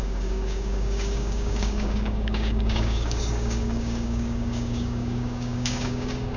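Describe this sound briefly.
Alexander Dennis Enviro500 MMC double-decker bus heard from inside: its diesel engine idles at a steady pitch while the bus waits.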